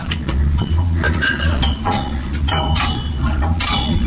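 A series of light, sharp clicks at an uneven pace, about a dozen in four seconds, over a low wind rumble on the microphone.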